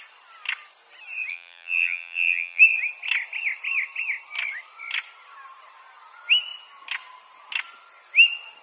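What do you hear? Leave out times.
European stonechat calling: clear whistled 'hweet' notes mixed with hard, stone-knocking 'tak' clicks.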